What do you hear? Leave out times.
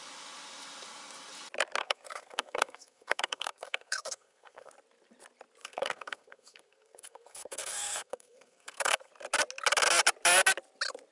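Compound miter saw switched on.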